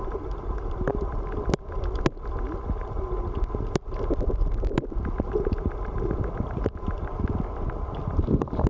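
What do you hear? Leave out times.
Muffled underwater gurgling and rumble with frequent small clicks, picked up by a camera in a waterproof housing.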